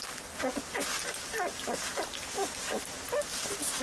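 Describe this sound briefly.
Bordoodle (border collie–poodle cross) puppies, about 17 days old, making frequent short squeaks and whimpers as they crawl over each other.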